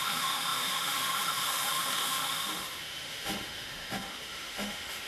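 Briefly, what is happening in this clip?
Steam locomotive 30541, a Southern Railway Q class 0-6-0, hissing loudly with steam at close range.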